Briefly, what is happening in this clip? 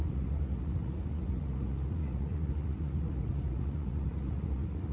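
Inside the cabin of an Airbus A320-232, a steady low rumble from its IAE V2500 engines at idle and the airframe, as the aircraft waits on the ground for takeoff.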